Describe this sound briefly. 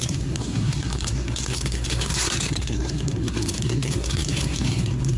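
Plastic instant-ramen package crinkling as it is handled and turned over in the hand.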